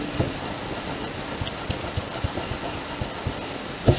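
Eraser rubbing faintly over paper with scattered small ticks, then about four seconds in a few louder quick swishes as a hand brushes across the paper, clearing away eraser crumbs.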